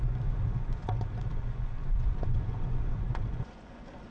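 Wood fire burning inside a brick-lined tandoor: a steady low roar with two sharp crackles, about a second in and again near the end. The roar cuts off suddenly a little before the end.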